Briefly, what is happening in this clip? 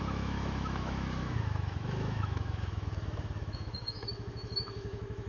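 Honda Dio scooter's small single-cylinder engine running at low revs.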